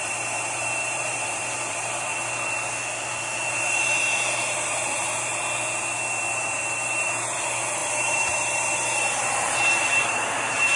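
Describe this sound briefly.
Handheld hair dryer blowing steadily, used to push wet poured acrylic paint across a canvas.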